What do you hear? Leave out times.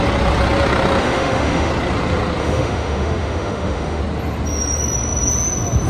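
CCC rear-loader garbage truck running as it passes, its engine steady.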